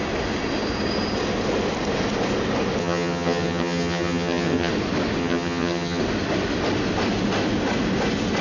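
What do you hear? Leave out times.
Freight train cars rolling past: a steady rumble of steel wheels on the rails, with clickety-clack as the wheels cross rail joints.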